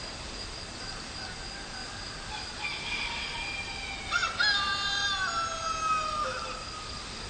Soundscapes > Nature
6AM country morning atmos with roosters and cicadas
Recorded at 6 AM on an August morning in the Cycladic island of Tinos in Greece. A variety of roosters and cicadas can be heard as the Panormos Bay wakes up. Field-recording using an Olympus LS-11 linear PCM recorder. 16-bit, stereo.
6AM, ambiance, roosters, atmos, ambience, island, country, Greece